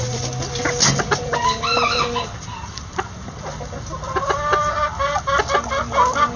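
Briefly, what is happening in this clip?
A flock of backyard chickens clucking and calling.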